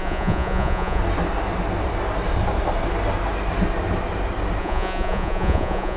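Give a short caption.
KA Cikuray economy-class passenger train running along the track, heard from inside the coach as a steady low rumble of wheels and bogies.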